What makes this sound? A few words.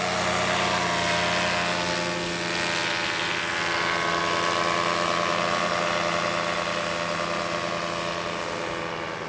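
paramotor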